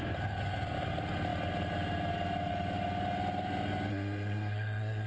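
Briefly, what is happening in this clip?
Late model stock car's V8 racing engine running hard, heard from inside the cockpit, its pitch slowly rising and falling as the car laps the track.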